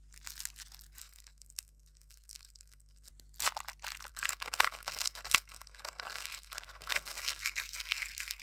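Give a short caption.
Lollipop wrapper crinkling and tearing as it is peeled off a small ball lollipop by hand.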